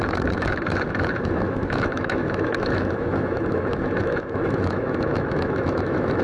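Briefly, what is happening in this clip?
Bicycle riding on a wet tarmac road, heard through a handlebar-mounted camera: steady tyre and road noise with frequent small rattles and knocks from the bike and mount, and car traffic close alongside.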